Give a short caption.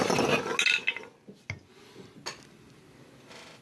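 Handling clatter on a workbench: a string of knocks, clinks and rustles as small metal cans and other items are picked up, moved and set down.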